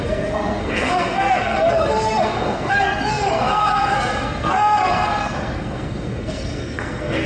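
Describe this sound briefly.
Basketball game in a school gym: a ball bouncing on the hardwood court, with scattered shouting voices of players and spectators, all echoing in the large hall.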